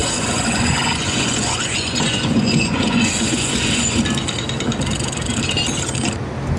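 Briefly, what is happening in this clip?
Plastic parts of a Transformers Beast Alliance Wheeljack toy clicking and snapping as they are folded and pushed into place by hand, in a quick irregular run of small clicks.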